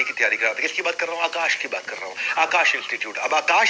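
Only speech: a man lecturing continuously in Hindi.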